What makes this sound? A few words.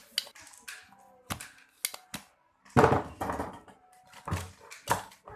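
solder sucker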